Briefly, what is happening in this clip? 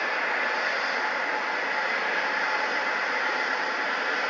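Embraer ERJ regional jet's two rear-mounted turbofans running at taxi power.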